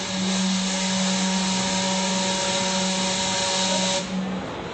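Gastown steam clock's steam whistle blowing one long, low note over loud hissing steam. The hiss cuts off about four seconds in.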